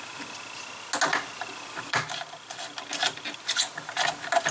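Small sharp clicks and ticks of a precision screwdriver and wire ends being worked at screw terminals on a CNC breakout board: a couple of louder clicks, then a run of lighter ticks.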